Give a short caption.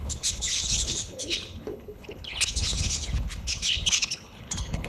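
A flock of budgerigars chirping and chattering, with wing-flapping as birds flutter about.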